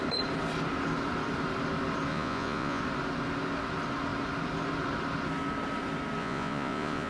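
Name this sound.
aroma diffuser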